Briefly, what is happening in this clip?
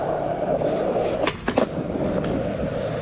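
Skateboard wheels rolling on rough asphalt, a steady rumble, with several sharp clacks of the board striking the ground.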